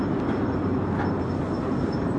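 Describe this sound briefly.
Belt conveyor of a cement-bag truck loader running steadily, with scattered short knocks over the machine noise.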